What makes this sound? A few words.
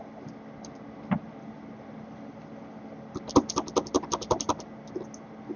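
drawing on paper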